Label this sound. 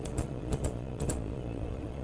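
computer clicks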